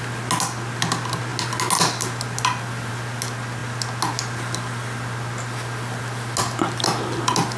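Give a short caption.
Irregular light clicks and scrapes of a lock pick working the pins of an old Zeiss-Ikon brass pin-tumbler cylinder held under a tension wrench, over a steady low hum.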